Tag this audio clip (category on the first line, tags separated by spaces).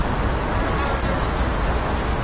Soundscapes > Nature
birds dogs europe field-recording nature rural slovakia